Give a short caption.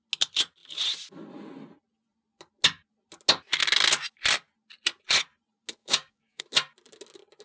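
Small magnetic balls clicking sharply as they snap together, with rattling and scraping as strips of balls are laid and slid into place on the table.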